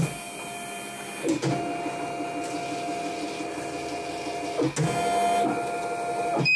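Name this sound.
embroidery machine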